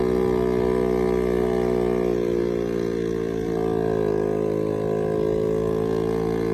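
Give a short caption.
Heavily loaded, junk-built Vespa scooter's two-stroke single-cylinder engine running under load with several riders aboard.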